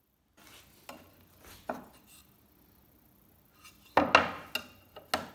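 Hardwood drawer dividers knocking and rattling against the wooden drawer as they are pushed into place: a scattering of sharp wooden knocks, the loudest cluster about three and a half seconds in.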